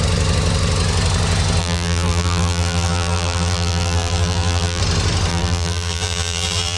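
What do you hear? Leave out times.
BMW E46 engine idling steadily, heard from under the car at the exhaust, with an even, rapid pulsing as exhaust escapes through a leak at a patched sleeve joint in the pipe.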